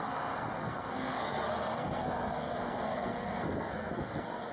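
Airbus A340-300's four CFM56 jet engines rumbling as the airliner rolls out on the runway after touchdown, getting louder about a second in, mixed with wind buffeting the microphone. A sharp knock comes at the very end.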